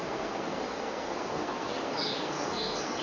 Lithuania, Stabulankiai, at Stabulankiai holystone
Some kind of very hidden holy stone in geological reservation/ swamp